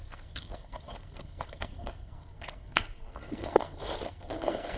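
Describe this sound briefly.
Close-miked eating: wet chewing and mouth clicks as spiced rice and cabbage are eaten by hand.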